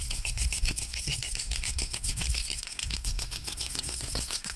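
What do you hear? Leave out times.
Impact sprinklers ticking in a rapid, even rhythm as they spray, with wind rumbling on the microphone. The sprinklers run at reduced water pressure because the solar pump slows down under cloud.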